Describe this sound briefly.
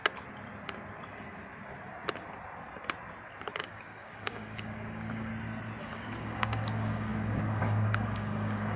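Low hiss with scattered sharp clicks.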